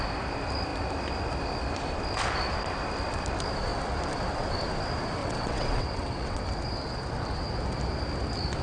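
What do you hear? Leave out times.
Night insects trilling steadily: a continuous high tone with a lower trill coming and going, over an even background hiss broken by a few sharp clicks.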